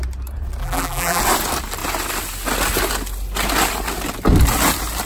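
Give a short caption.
Plastic sheeting and a plastic sack crinkling and rustling as they are handled and spread out.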